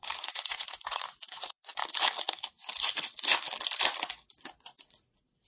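Foil wrapper of a football trading-card pack being torn open and crinkled in the hands, in two long crackly stretches followed by a few lighter rustles.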